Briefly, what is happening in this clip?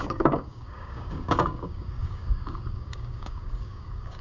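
Scattered clicks and knocks of a Boga Grip lip gripper and pliers being handled to unhook a speckled trout (spotted seatrout) lying in a landing net on wooden boards.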